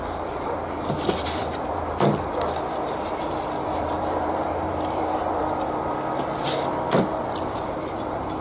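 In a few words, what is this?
knock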